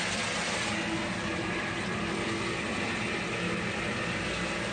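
Water running steadily from a bathtub tap into the tub, a continuous rush whose hiss softens about a second in.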